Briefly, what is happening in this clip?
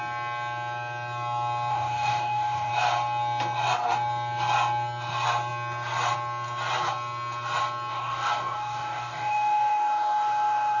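Wahl electric hair clippers running with a steady buzz. Frequent short rasps break the buzz as the blades cut through long, thick hair during a head shave.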